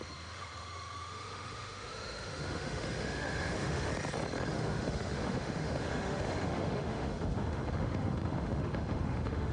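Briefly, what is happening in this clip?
Honda CB250R's single-cylinder engine under way.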